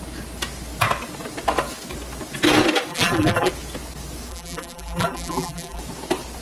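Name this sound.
appliance parts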